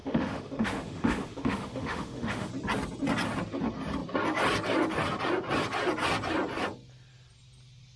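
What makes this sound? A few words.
body file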